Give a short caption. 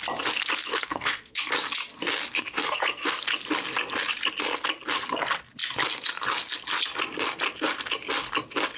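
Spoon stirring and mashing a sauced bibimbap of rice, radish salad, kimchi and tuna in a stainless-steel mixing bowl: a dense, steady run of wet squelches, clicks and spoon scrapes against the metal.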